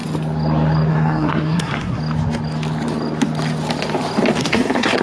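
Blue painter's tape being peeled off the freshly enamelled rim of a cast iron sink: a dense crackling rip that starts about four seconds in, over a steady low hum.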